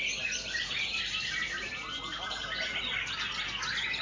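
White-rumped shamas singing, several songs overlapping at once: a dense, unbroken stream of fast whistles, chirps and rattling trills.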